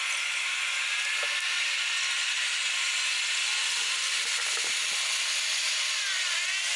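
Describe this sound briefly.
Outdoor ambient sound played back sped up twelve-fold: a steady high hiss with scattered short squeaky chirps and clicks, its pitch pushed up by the fast playback.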